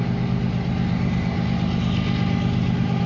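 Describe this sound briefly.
Canadian Pacific diesel-electric locomotive 8845 approaching and passing, its engine running with a steady low drone that grows louder.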